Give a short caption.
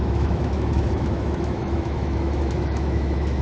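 2018 New Flyer XDE60 hybrid articulated bus in motion, heard from inside: a steady low rumble under a high electric-drive whine that falls in pitch as the bus slows.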